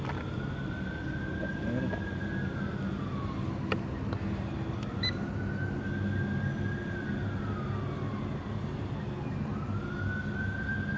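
A siren wailing, its pitch sliding up, holding and sliding back down about every four and a half seconds, over a low steady hum, with a sharp click about three and a half seconds in.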